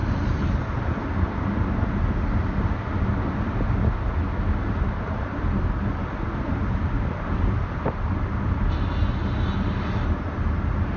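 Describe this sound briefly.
Car road noise heard from inside the cabin while driving.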